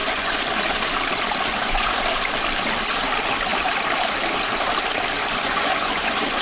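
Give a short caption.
A small tiered tabletop waterfall fountain running: thin streams of water trickling steadily from its spouts into the pots below.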